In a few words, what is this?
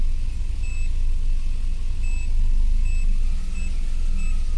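parking sensor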